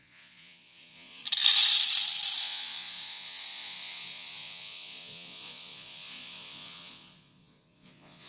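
Water mixing with activated carbon: a sudden loud rush of hissing and fizzing about a second in that fades slowly over several seconds, then scattered small crackles as bubbles keep rising.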